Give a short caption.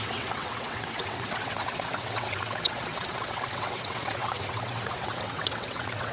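Spring water trickling down a moss-covered rock face and running over stones in a small creek: a steady, fairly faint rush of water, with a few small clicks and knocks.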